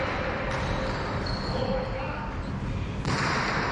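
A single sharp crack of a jai alai pelota hitting hard about three seconds in, ringing on in the large court, over a steady hall noise.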